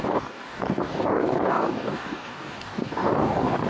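Wind buffeting the microphone of a camera on a moving rider, coming in two gusts, with a few short knocks near the start.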